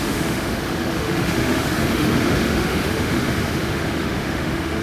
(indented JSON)
{
  "title": "Raining in A Coruña (Spain) - Sant Feliu, Spain",
  "date": "2009-06-05 03:02:00",
  "latitude": "43.36",
  "longitude": "-8.40",
  "altitude": "13",
  "timezone": "Etc/Universal"
}